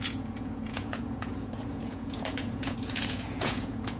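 Clear plastic packaging being handled on a tabletop: a few scattered crinkles and light taps over a steady low hum.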